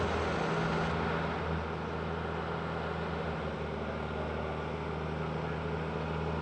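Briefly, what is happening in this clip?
Open-air shuttle tram's engine running steadily under way, with road noise.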